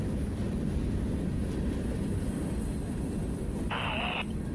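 CSX freight train's covered hopper cars rolling past with a steady low rumble of wheels on rail. A brief, higher-pitched sound comes about four seconds in, as the last car goes by.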